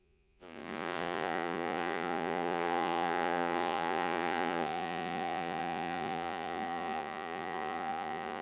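Upright vacuum cleaner switched on about half a second in, its motor spinning up with a short rising whine and then running steadily. Its pitch drops slightly about four and a half seconds in.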